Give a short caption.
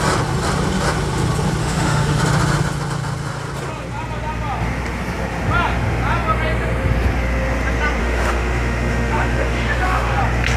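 A heavy vehicle's engine running steadily with a low drone.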